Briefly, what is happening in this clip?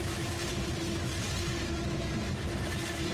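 A BNSF freight train of coal gondola cars rolling past: a steady rumble of steel wheels on the rails with clickety-clack over the rail joints, and a steady tone running underneath.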